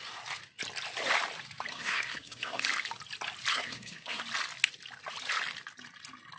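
A hand splashing and scooping shallow muddy water over a plastic toy dump truck, in repeated irregular splashes with water trickling and dribbling off the sand and gravel in its bed.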